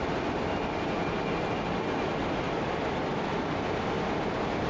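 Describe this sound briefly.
Several people talking over a steady noisy din.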